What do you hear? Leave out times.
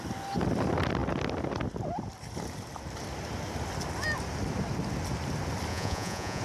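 Shallow surf washing over the beach, with wind buffeting the microphone: a loud, steady rush of noise.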